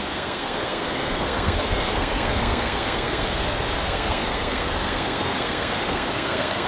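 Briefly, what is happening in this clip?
Waterfall pouring over rock.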